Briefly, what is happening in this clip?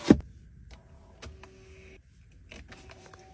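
Clicks and knocks of a car's rear-cabin fittings being handled.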